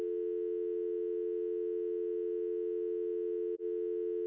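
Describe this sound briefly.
North American telephone dial tone.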